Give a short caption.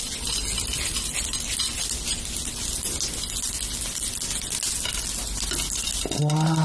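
Popping candy crackling and fizzing on a moist sheet of clear jelly, a dense run of tiny pops.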